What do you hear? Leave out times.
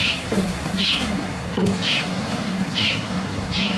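A small bird chirping over and over, each chirp short, high and falling, over a steady low hum.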